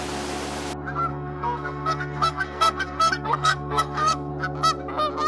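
Domestic geese honking: a rapid run of short, pitched honks, several a second, that starts about half a second in and stops just before the end. Before the honking starts, an even rush of running water cuts off abruptly.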